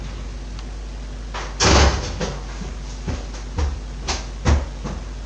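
Knocks and clunks heard over an open phone-call line with a steady low hum: one loud clunk about two seconds in, then several lighter knocks.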